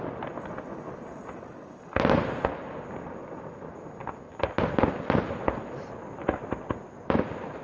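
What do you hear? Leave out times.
Aerial fireworks display.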